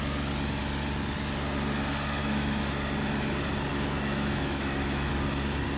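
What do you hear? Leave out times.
John Deere 5045 tractor engine running steadily under load, pulling a disc harrow in four-wheel drive.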